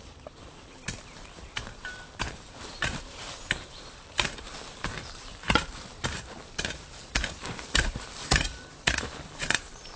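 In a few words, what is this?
shelter building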